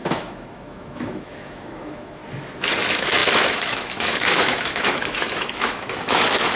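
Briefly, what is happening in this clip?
Clear plastic bag crinkling and rustling as it is pulled off a car head unit, in two spells.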